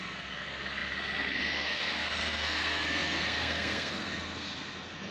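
A motor vehicle passing along the road: a low engine rumble and tyre hiss that swell to a peak about halfway through and then fade.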